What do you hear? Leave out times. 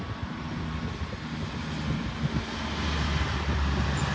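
A train running past close by.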